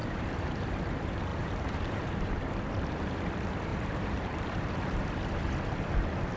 Langel, Köln, Deutschland - Plätschern am Rhein / Lapping River Rhine
Plätscherndes Rheinwasser beim Überlaufen der Buhne, im Hintergrund ein vorbeifahrendes Schiff und das Dauerrauschen der Raffinerien um Wesseling.
Rippling water of the Rhine overflowing a groyne, in the background a passing ship and the noise of the refineries of Wesseling.